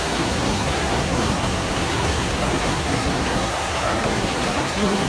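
Heavy monsoon rain falling in a steady, even hiss.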